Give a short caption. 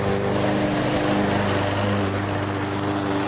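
Lawn mower engine running at a steady speed.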